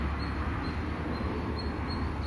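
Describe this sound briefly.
Outdoor rooftop ambience: low wind rumble on the microphone, with birds calling and a steady, fine, high-pitched ticking throughout.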